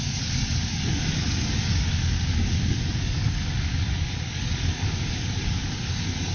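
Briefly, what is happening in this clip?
A large farm tractor's diesel engine runs steadily under load while the grain cart's auger unloads corn into a truck.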